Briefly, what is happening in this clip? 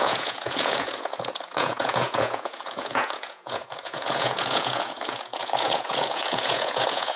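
Plastic fish-shipping bag crinkling and rustling as it is handled and opened over a tub, with many small sharp crackles.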